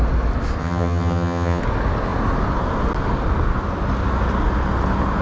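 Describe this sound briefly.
City road traffic heard from a moving bicycle, with wind buffeting the GoPro's microphone in a steady low rumble.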